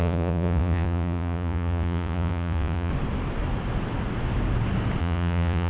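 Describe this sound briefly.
Street traffic.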